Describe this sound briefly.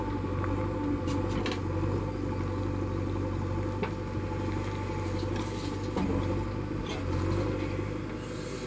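JCB 3DX backhoe loader's diesel engine running steadily while the backhoe arm digs soil.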